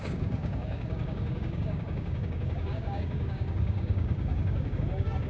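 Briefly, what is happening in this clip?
A steady low engine-like rumble, with voices faintly in the background.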